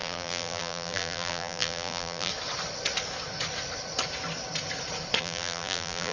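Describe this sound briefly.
Shallow stream water trickling, with many small scattered clicks and splashes.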